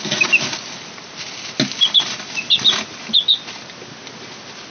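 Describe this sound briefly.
Week-old Brahma chicks peeping in runs of short, high-pitched chirps, among scattered short clicks and rustles as the chicks move about in grass-clipping bedding.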